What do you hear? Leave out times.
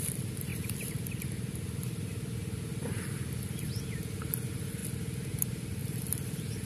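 A motor running steadily: an even low drone at a constant pitch, under a faint steady high hiss and a few light ticks.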